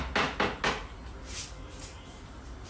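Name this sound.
plastic bag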